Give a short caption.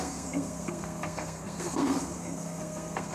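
Kencove PD80 hydraulic tractor-mounted post driver pounding a wooden fence post.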